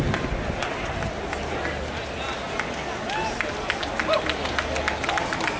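Stadium crowd background with a distant, echoing public-address voice, and scattered short clicks throughout.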